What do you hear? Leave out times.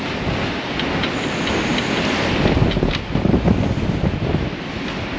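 Wind buffeting the microphone.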